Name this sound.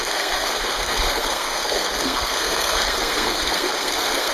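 stream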